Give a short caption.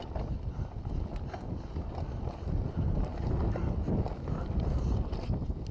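Downhill mountain bike ridden fast over a dirt trail: tyres rolling on dirt and the bike rattling with frequent clicks and knocks over bumps, under steady wind buffeting the microphone.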